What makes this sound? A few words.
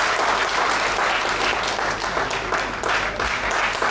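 applause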